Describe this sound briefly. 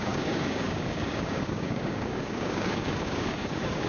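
Wind buffeting the microphone of a fast-moving camera: a loud, steady low rumble.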